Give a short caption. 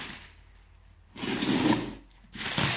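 Scissors cutting through plastic wrapping film and tape on a cardboard parcel: a few clicks.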